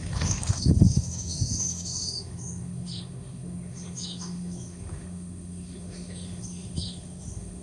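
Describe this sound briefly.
Small birds chirping repeatedly in short, high calls throughout, over a low rumble.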